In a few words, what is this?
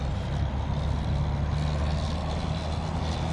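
fire truck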